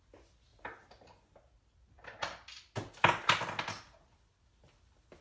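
Clear acrylic stamping blocks being gathered and knocking together: a few light scattered knocks, then a louder run of clacks about two and a half to four seconds in.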